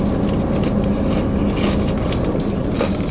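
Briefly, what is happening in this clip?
A bite into a crispy fried chicken sandwich and chewing: faint, scattered crunches over a steady low hum.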